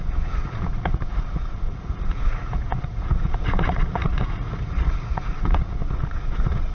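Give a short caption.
K2 Rictor skis sliding down a snow slope at speed, heard through a body-mounted camera: a steady rumble of wind on the microphone with frequent sharp scrapes and knocks as the skis run over the snow.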